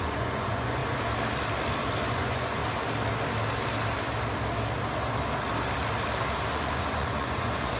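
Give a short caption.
Four-blade C-130 Hercules transport's Allison T56 turboprop engines running steadily at ground idle: a constant low drone under a high turbine whine.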